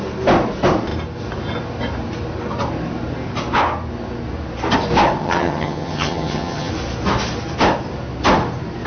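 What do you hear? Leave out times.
A cleaver chops roast duck on a thick round wooden chopping block: sharp thuds at irregular spacing.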